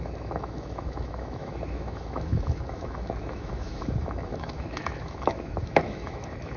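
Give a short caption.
Pot of water at a rolling boil with pasta shells in it, a steady bubbling full of small pops.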